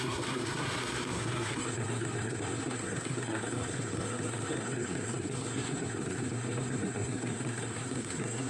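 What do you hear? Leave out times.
Boat engine running steadily.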